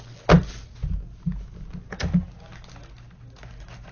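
Cardboard trading-card box knocked down onto a desk: one loud thunk about half a second in, then a few lighter knocks as it is handled.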